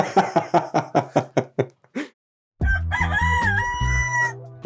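A rapid run of short, evenly spaced sounds, then, about three seconds in, a rooster crowing: one held call that dips in pitch midway and rises again, with a steady low hum under it.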